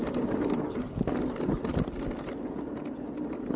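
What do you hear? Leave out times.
E-mountain bike riding a dirt trail: steady tyre and drivetrain noise, broken by frequent knocks and rattles as the bike goes over bumps.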